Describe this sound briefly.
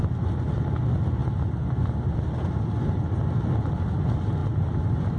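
Steady low rumble inside the cabin of a Boeing 787-8 taxiing on the ground, with a faint steady whine above it.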